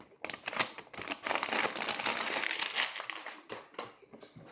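A sheet of paper being crumpled and rustled, a dense crackle with many sharp clicks, loudest in the middle and dying away about four seconds in.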